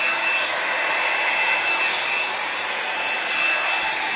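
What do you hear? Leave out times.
Handheld hair dryer running steadily: an even rush of air with a steady high whine from the motor as it blows wet acrylic paint across the panel.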